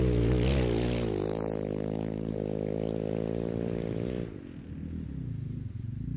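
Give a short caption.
1992 Honda Africa Twin's carbureted V-twin engine revving hard under acceleration on loose dirt, with a hiss of dirt spraying from the rear tyre.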